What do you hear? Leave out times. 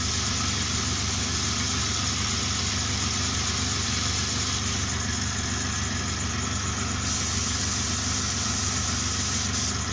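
Airbrush setup running steadily: a compressor's low motor hum under a constant hiss of air.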